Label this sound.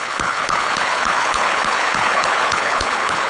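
applause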